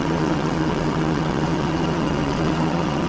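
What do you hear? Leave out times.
JCB 3DX backhoe loader's diesel engine running steadily while the machine works.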